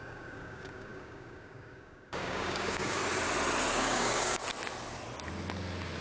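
Low vehicle engine rumble. About two and a half seconds in it cuts abruptly to a loud, even rushing hiss lasting about two seconds, then to a steady low engine hum heard from inside a car.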